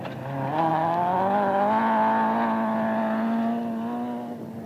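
Opel Manta rally car's engine revving up, its pitch climbing in a couple of steps over the first two seconds, then holding steady before easing off near the end.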